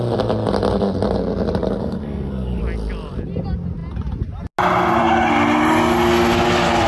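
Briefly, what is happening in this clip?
Performance car engines accelerating hard in a run of separate clips, the revs climbing, dropping at each gear change and climbing again.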